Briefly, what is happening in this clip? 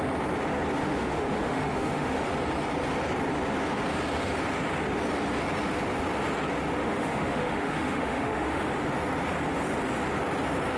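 Keisei 3000 series electric commuter train running at steady speed through a tunnel, heard from inside the car: a continuous, even roar of wheels on rails.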